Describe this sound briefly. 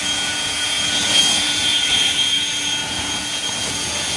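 Hart 40-volt brushless turbo fan leaf blower running: a steady whine over rushing air.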